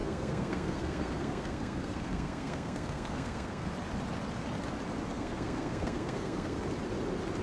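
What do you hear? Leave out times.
Steady heavy rain hissing down.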